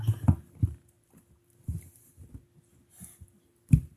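Several dull thumps and knocks of a person climbing up onto a lidded bin, the loudest just before four seconds in, over a faint steady hum.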